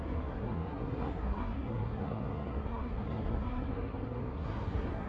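Metro train running out of the station, a steady loud rumble with a faint whine. A short hiss about four and a half seconds in.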